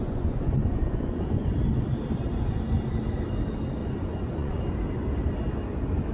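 Outdoor city ambience: a steady low rumble, with a faint high whine that rises slowly in pitch a second or two in.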